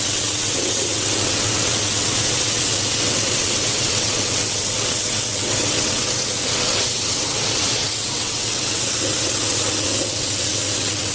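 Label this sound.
spray gun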